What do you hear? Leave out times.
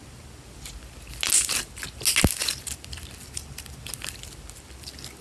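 Glossy slime being squeezed and pulled apart by hand, with soft sticky crackles and pops.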